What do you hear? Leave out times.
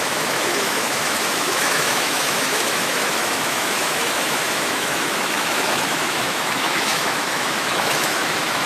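Shallow, clear stream flowing over a stony bed: a steady sound of running water.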